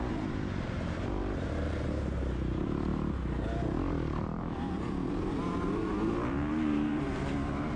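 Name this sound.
dirt bike engine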